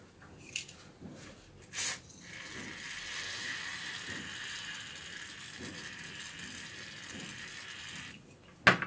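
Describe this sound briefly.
Aerosol can of WD-40-type penetrating oil sprayed through its straw onto an opened ball bearing to flush out the old grease.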